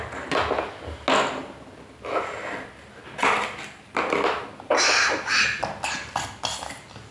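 Hollow plastic Kinder Surprise capsule halves knocking and clicking on a tabletop as a baby handles them: a string of irregular light taps.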